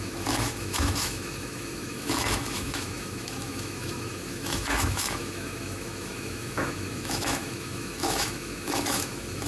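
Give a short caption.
Small kitchen knife finely dicing a shallot on a cutting board.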